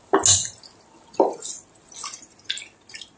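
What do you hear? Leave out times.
Spatula stirring raw chicken pieces through a thick, wet curd and masala marinade in a non-stick pot: irregular wet squelches and scrapes.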